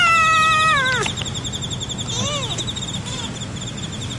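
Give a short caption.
Very young kitten meowing.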